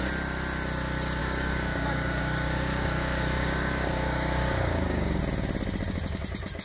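Briggs & Stratton riding-mower engine started on the key, catching almost at once and running steadily for about five seconds, then switched off and winding down to a stop near the end. It starts easily now that its loose exhaust valve has been adjusted, the cause of its earlier hard starting.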